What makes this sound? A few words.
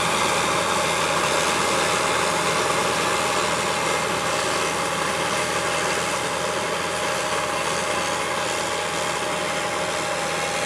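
tractor engine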